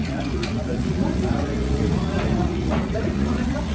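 Restaurant room sound at a busy bar: other people talking in the background over a steady low rumble, with a light click about half a second in.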